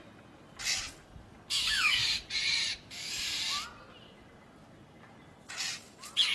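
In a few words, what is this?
crow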